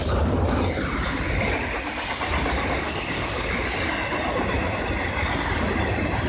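Double-stack intermodal freight train's well cars rolling past at close range: a steady, loud rumble and hiss of steel wheels on the rails.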